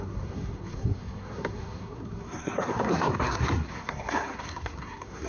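Water splashing and lapping against a small sailing kayak's hull as it comes in toward a shingle riverbank. The splashing is louder and busier for about a second and a half near the middle.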